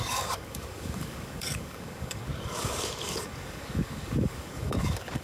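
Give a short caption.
Metal camping cups and a spoon knocked and set down on a camp table: a few scattered light knocks and clinks.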